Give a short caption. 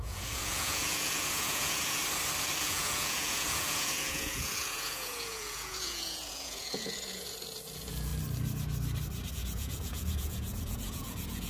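Sandpaper rubbing over an ebony wood hammer handle during hand sanding, with a low rumble underneath at times.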